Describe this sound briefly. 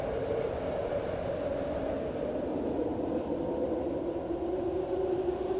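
Interior of a BART rapid-transit train car running on the rails.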